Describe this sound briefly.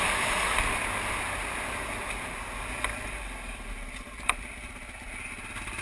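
Trail bike engine running as it is ridden over a dirt track, with wind rushing over the microphone.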